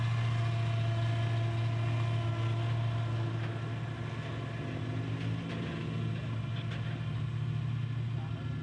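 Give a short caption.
1947 Tatra 87's air-cooled overhead-cam V8 running.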